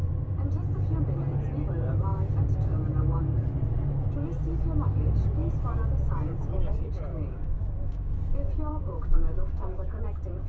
Airport shuttle bus, Frankfurt am Main, Germany - (394) Shuttle bus and announcements
Binaural recording inside a shuttle bus on the Frankfurt airport runway.
Recorded with Soundman OKM + Sony PCM D-100
Hessen, Deutschland, 12 November 2018